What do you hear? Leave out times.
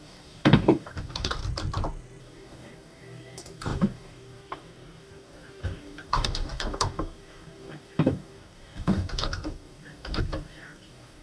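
Computer keyboard typed on in short bursts of rapid keystrokes.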